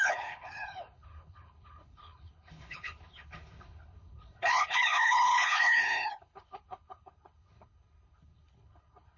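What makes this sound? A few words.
rooster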